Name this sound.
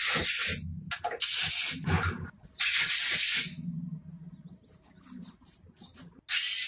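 hiss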